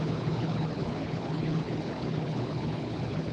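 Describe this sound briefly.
Steady rushing background noise with a constant low hum underneath.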